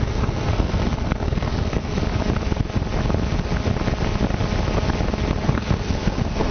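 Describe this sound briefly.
Wind buffeting the microphone of the camera on a flying drone, over the steady hum of its motors and propellers.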